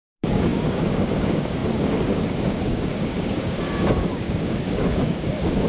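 Surf breaking and washing up on the beach, mixed with wind rumbling on the phone's microphone: a steady, loud rush that cuts in after a half-second gap.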